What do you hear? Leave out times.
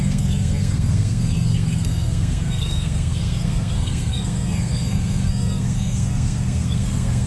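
Outdoor park ambience: a steady low hum with a few faint, brief bird chirps.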